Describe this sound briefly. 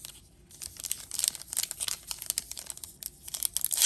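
Foil wrapper of a Panini Court Kings basketball card pack being torn open by hand.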